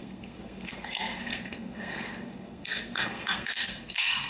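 Aluminium energy drink can being handled and cracked open. A short hiss comes at the start, a faint click about half a second in, then a quick run of sharp metallic clicks and taps from about two and a half seconds in, the last ones loudest.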